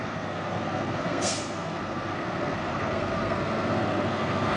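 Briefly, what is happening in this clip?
Peterbilt semi tractor-trailer's diesel engine running as the truck pulls slowly past, with a couple of brief sharp hisses.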